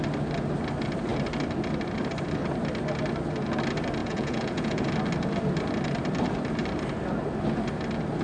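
Steady running noise of a moving passenger train heard from inside the car: wheels rolling on the rails and the car body rumbling.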